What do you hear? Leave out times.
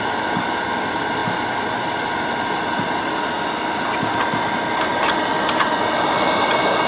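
Handheld electric air blower running steadily, a constant rush of air with a faint steady whine, blowing dust out of a sewing machine's open housing during cleaning.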